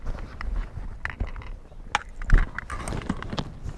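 Irregular soft clicks, knocks and rustles, like dry grass stems and clothing being brushed and shifted close to the microphone.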